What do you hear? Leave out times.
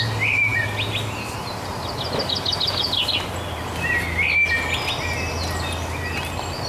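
Outdoor garden ambience with birds chirping and singing in short repeated phrases over a faint steady background.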